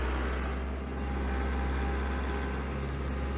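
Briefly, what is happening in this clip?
Kubota L4701 compact tractor's diesel engine running steadily under load while it pushes snow.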